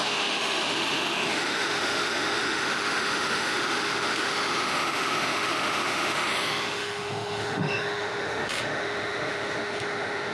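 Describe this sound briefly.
Hot air rework station blowing hard at about 450 °C and 80% airflow, a steady hissing rush, to melt the solder holding a motherboard shield.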